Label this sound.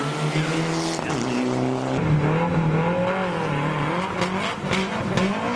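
rally car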